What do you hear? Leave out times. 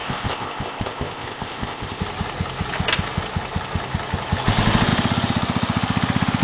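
Royal Enfield Bullet's single-cylinder four-stroke engine idling with a steady, even thump.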